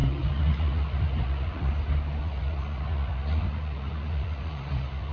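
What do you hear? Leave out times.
A large engine running steadily: a loud, even low rumble with a held low hum.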